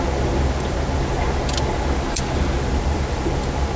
Brett Avenue, Takapuna, Auckland, New Zealand - water drips in lava cave
Lava cave beside shore north of Takapuna Beach